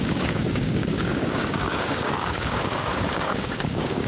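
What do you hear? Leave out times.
Wind rushing over the microphone of a camera carried by a skier going downhill.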